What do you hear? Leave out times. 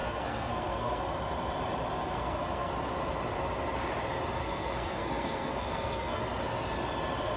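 Electric hydraulic pump of a radio-controlled O&K RH6.6 model excavator whining steadily while it digs and swings, its pitch shifting slightly a few times as the arm works.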